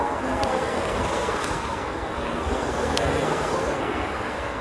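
Riding noise from a bicycle on a city street: tyres rolling on rough, cracked asphalt and wind buffeting the microphone, with a few light clicks and rattles and street traffic in the background.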